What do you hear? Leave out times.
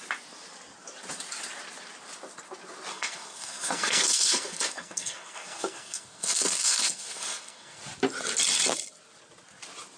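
Handling noise.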